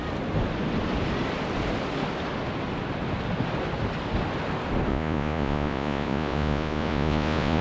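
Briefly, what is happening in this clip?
Whitewater rapid rushing steadily around a kayak running it, heard close to the water.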